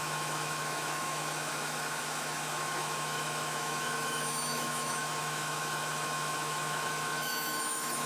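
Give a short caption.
Table saw running steadily while short wooden cabinet-door frame parts are pushed over the blade on a small crosscut sled, cutting tenons on their ends.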